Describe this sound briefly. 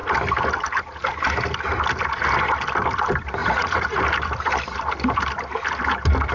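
Lake water rushing, splashing and gurgling along the hull of a small aqu@muse sailing dinghy under way, a steady, unbroken wash.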